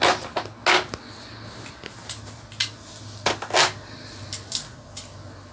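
Small plastic toy screws and parts knocking and clicking against a plastic toy workbench as they are handled, a handful of sharp irregular knocks.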